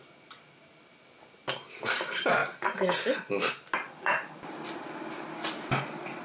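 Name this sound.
chopsticks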